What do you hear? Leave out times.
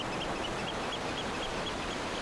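Ocean surf washing steadily.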